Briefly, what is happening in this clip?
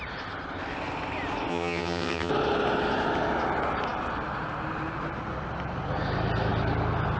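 Road traffic passing.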